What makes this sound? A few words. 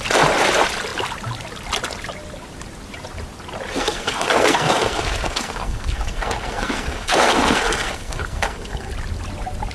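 water splashing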